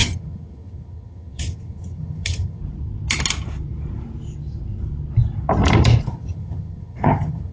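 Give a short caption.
Hands handling sausages and wooden skewers on a plastic cutting board.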